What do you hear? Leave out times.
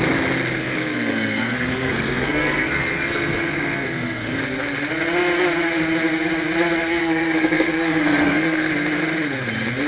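Electric motors and unbalanced propellers of a home-built quadcopter whining close up, the pitch rising and falling as the throttle changes.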